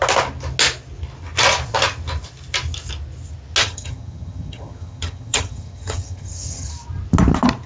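Scattered sharp plastic clicks and snaps as a flathead screwdriver pries at the clips holding the lid of a Huawei EchoLife HG8245H router's plastic casing, with a denser cluster of knocks near the end as the clips give way.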